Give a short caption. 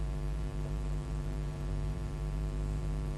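Steady electrical mains hum, with a stack of evenly spaced overtones, holding an even level throughout.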